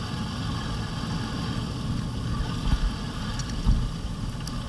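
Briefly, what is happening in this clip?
Honda Livo 110 cc single-cylinder motorcycle engine running steadily while riding, with a few short thumps from the bike going over a broken road.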